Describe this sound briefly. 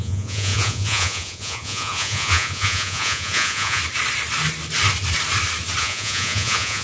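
A plastic bag worn over a hand crinkles and rustles steadily as it squeezes and kneads a moist dough of grated cassava and palm sugar in an enamel bowl.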